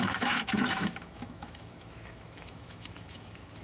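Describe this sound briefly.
Folded paper slips handled with scattered light taps and clicks.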